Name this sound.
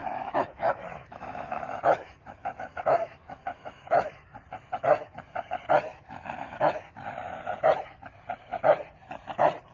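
dog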